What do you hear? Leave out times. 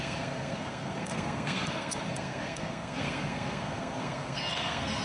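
Steady mechanical hum and rumble with a few faint clicks.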